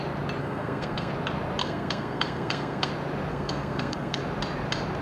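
A stone carver's hammer striking a chisel on carved stone, sharp taps at about three a second over a steady low hum.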